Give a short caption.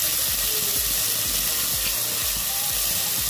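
Washed moong dal sizzling steadily as it lands in hot oil and tomato masala in a pressure cooker. A few sharp knocks.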